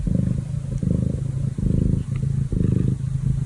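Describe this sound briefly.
Mother Bengal cat purring while nursing her kittens.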